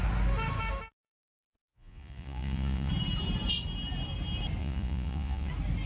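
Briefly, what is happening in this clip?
Busy street noise of traffic and people, with vehicle horns honking.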